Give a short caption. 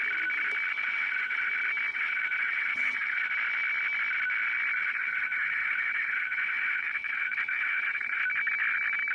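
Shortwave radiofax (WeFax) signal from Kyodo News heard through a Sony CRF-V21 world band receiver's speaker while it prints the page: a steady high whistling tone over a rasping, noisy band of tone.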